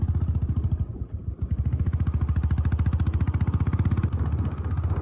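Vehicle engine running with a rapid, even pulse. It dips briefly about a second in and eases off near the end.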